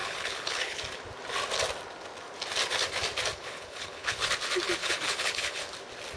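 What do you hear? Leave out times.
Plastic tarp crinkling and crackling in irregular spells of rapid clicks as Czechoslovakian wolfdog puppies walk and scramble on it.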